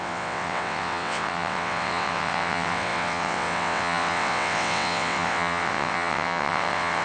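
Rolls-Royce AE 3007 turbofan engines of an Embraer ERJ-145 regional jet at takeoff power during its takeoff roll. A steady rushing engine noise grows slightly louder, with a thin high whine above it.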